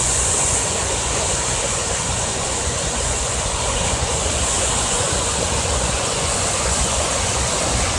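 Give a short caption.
Rain-swollen river water pouring over a dam and rushing through the fish ladder channel: a steady, full roar of white water with no breaks.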